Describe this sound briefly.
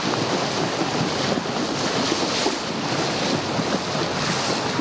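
Steady rushing hiss of wind and lake water around a small boat, with small gusts buffeting the microphone.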